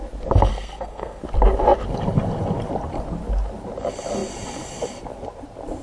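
Scuba diver breathing through a regulator underwater: a rush of exhaled bubbles from about one and a half to three and a half seconds in, then a hissing inhalation about a second long, and a fainter second hiss near the end. A sharp knock about half a second in is the loudest moment.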